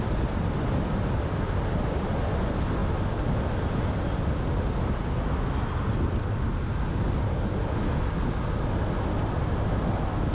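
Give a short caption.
Motor scooter riding along, its engine running steadily under a constant rumble of wind on the POV camera's microphone.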